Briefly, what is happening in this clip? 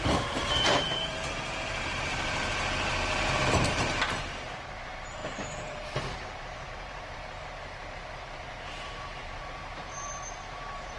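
DaDee Scorpion automated side-loader on a Peterbilt 320 garbage truck working a cart: diesel engine running, hydraulics whining up and down as the arm grips, lifts and dumps it.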